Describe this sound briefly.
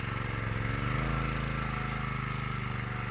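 Senci SC1250E-I portable petrol generator running steadily, its engine holding an even note.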